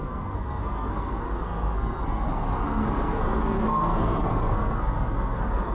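A motor vehicle driving past with engine and road noise, growing louder to a peak about four seconds in, then easing off slightly.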